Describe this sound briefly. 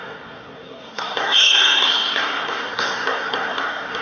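Table tennis ball clicking back and forth between bats and table in two quick rallies, each with a loud hit that rings with a high ping.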